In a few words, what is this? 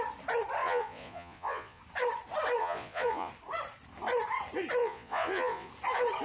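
dog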